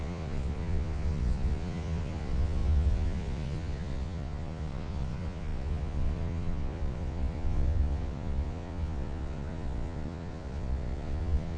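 Steady street traffic: cars and a double-decker bus running past a busy junction, an unbroken low rumble with road noise.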